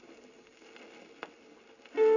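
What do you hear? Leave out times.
Turntable stylus set down on a spinning plastic flexi disc (sonosheet): a couple of faint handling clicks.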